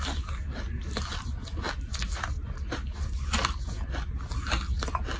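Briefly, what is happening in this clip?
Close-miked chewing of charcoal chunks: irregular sharp crunches one after another.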